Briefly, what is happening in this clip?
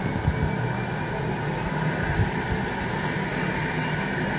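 Rescue helicopter's twin turbine engines starting up: a whine that rises steadily in pitch and grows louder as the engines spool up and the main rotor begins to turn.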